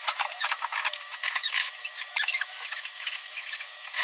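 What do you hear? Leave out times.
Sped-up sound of wardrobe assembly work: a dense run of rapid clicks, knocks and clatter from panels, drawers and metal hardware being fitted, with occasional high squeaky chirps.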